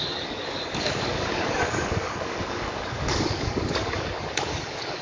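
A referee's whistle shrills and cuts off about half a second in, signalling the serve. A volleyball is then struck a few times, sharp slaps about 2.5 and 4.2 seconds in, over the steady noise of the crowd in the gym.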